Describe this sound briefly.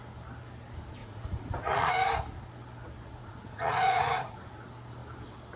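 Chickens calling.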